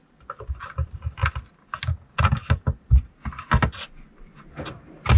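Hands handling a hollow plastic toy tank on a tabletop: irregular light clicks and taps of the plastic, some with a dull knock, and a louder clatter near the end.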